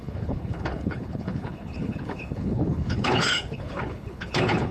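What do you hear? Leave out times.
Decauville 0-4-0 narrow-gauge steam locomotive on the move, heard from its footplate.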